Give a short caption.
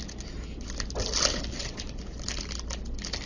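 A trading card pack's wrapper being torn open and crinkled by hand, in faint, scattered rustles and tears.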